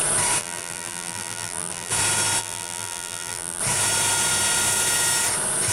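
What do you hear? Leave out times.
A 1-1/16 inch annular (hollow) cutter turning in a mill spindle and cutting through quarter-inch steel plate, with coolant squirted onto the cut.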